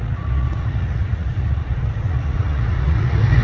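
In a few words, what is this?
jet engine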